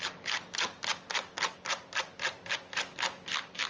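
A hard object scraped rapidly back and forth across the surface of an anti-scratch laminate panel in a scratch-resistance test, about four even strokes a second.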